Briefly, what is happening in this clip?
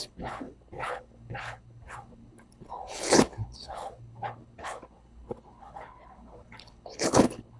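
Close-miked eating of saucy beef masala by hand.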